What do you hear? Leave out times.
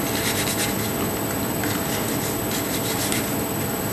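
Fingertips rubbing and scratching in a small plastic tray, rolling a piece of candy dough in crushed powder: light, irregular scratches over a steady background hiss.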